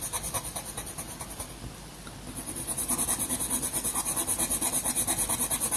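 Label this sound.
colour pencil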